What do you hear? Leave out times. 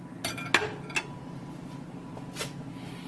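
Chef's knife cutting raw chicken breast into chunks on a plate.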